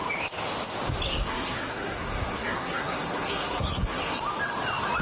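Aviary birds chirping and calling in short high notes over a steady hiss, with a few dull low thumps.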